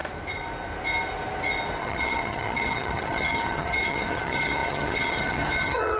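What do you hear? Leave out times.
A Susquehanna (NYSW) diesel freight locomotive passing close, its engine running and wheels rolling over the rails.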